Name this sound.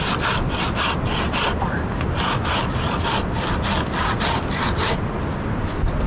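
hand saw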